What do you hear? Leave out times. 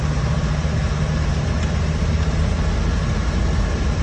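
Cab of a 2004 Land Rover Defender 90 TD5 on the move: its five-cylinder turbo-diesel engine and the road noise make a steady low drone.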